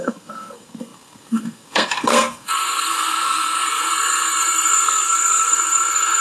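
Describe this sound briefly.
Grizzly band saw running with a steady hum and hiss as it cuts a notch in a plywood panel, in three stretches that start and stop abruptly. Between them come a few sharp knocks of wood being handled.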